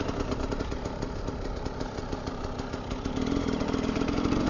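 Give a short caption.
KTM EXC 300 two-stroke single-cylinder enduro engine under way off-road, revving up and down with the throttle.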